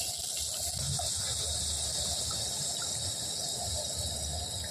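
Water poured from a plastic bottle into a pan of fried onion-tomato masala, a steady trickle into the sauce that slowly gets quieter; this is water added to make the curry gravy (jhol).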